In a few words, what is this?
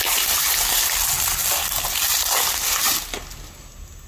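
plastic wrap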